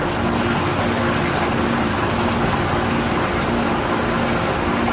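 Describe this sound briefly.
Steady running water from a garden fountain, with a low pulsing hum underneath and a faint steady high whine.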